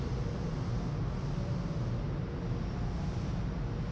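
Steady low mechanical rumble with a faint hum above it.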